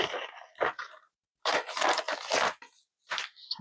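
Metallic foil mailer crinkling in a series of irregular bursts as its contents are pulled out by hand.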